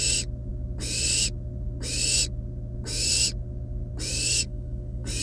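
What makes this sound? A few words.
barn owl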